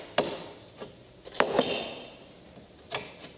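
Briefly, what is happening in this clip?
A wood chisel worked by hand into a failed glue joint to pry a batten off a wooden bed rail: scattered knocks and creaks of wood.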